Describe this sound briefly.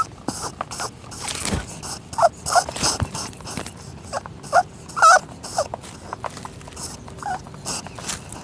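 Rabbit squeaking: short, sharp squeaks and clicks in irregular clusters.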